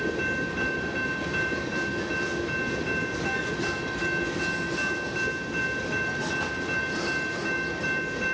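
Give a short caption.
Coal hopper cars of a long freight train rolling past, wheels rumbling and clattering on the rails, with a steady high-pitched whine over the rumble.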